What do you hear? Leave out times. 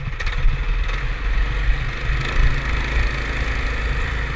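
ATV engine running steadily while riding.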